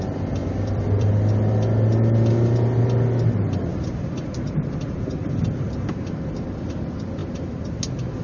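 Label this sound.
car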